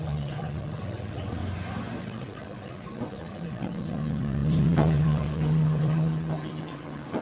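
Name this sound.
vehicle engine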